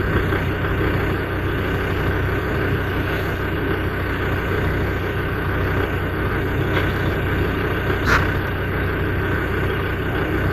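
Safari vehicle's engine idling steadily, with a brief sharp sound about eight seconds in.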